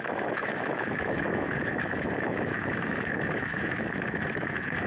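Wind rushing over a phone microphone on a moving bicycle, with scattered small clicks and rattles from the ride.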